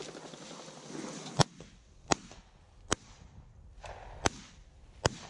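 Five sharp, isolated clicks, irregularly spaced about a second apart, the first the loudest, over a faint rustle of movement through tall dry grass.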